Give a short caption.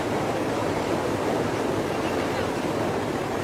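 Diesel-hauled passenger train running across a sea bridge: a steady, even rumble mixed with wind and surf noise.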